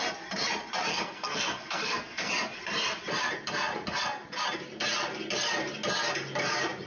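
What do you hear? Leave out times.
Hand file rasping back and forth across the bevel of a forged steel knife blade held in a filing jig.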